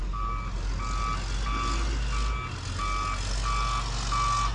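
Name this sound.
backup alarm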